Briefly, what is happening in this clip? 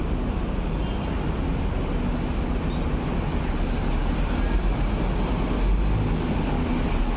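Steady low rumble of an East Rail Line train running on the tracks overhead.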